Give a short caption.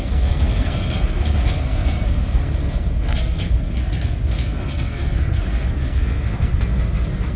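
Freight cars of a manifest train, boxcars and covered hoppers, rolling past: a steady low rumble of steel wheels on rail.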